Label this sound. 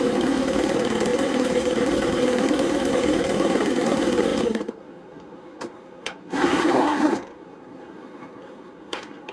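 sewing machine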